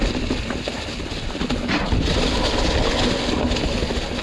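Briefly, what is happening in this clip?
Mountain bike rolling down a leaf-covered trail. The tyres crunch through dry leaves, and the bike knocks and rattles over rocks and roots, over a continuous low rumble.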